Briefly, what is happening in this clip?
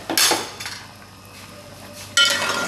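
A slotted spoon knocking and scraping against the side of an aluminium pot while stirring rice in its cooking water. There are a few sharp clanks.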